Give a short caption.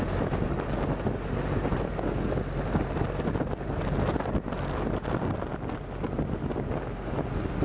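WWII Jeep's four-cylinder engine running steadily while driving, under heavy wind buffeting on the microphone.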